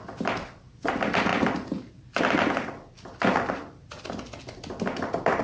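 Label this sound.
hand patting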